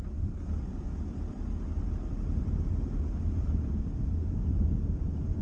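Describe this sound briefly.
Dacia Duster driving slowly off-road: a steady engine drone over a low rumble from the rough track.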